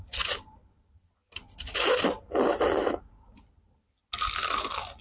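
Close-miked eating: slurps of spicy instant noodles and crunching bites into crispy fried chicken, in four short bursts with silence between them.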